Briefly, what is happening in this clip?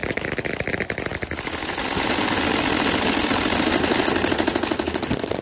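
Several machine guns firing tracer rounds at once: dense, continuous automatic gunfire in a few back-to-back stretches that change abruptly.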